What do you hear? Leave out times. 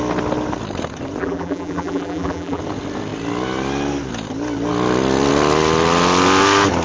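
Motorcycle engine accelerating under load.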